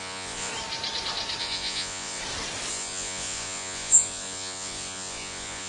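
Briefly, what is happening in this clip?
Songbirds calling over a steady outdoor background hiss.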